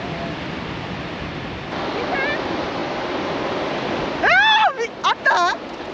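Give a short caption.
Ocean surf washing on a sandy beach, with wind buffeting the microphone.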